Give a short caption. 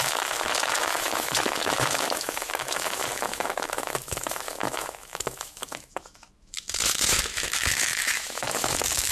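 Dried soap boxes packed with starch and glitter foam being crushed, giving dense crunching and crackling. It comes in three long spells broken by short pauses.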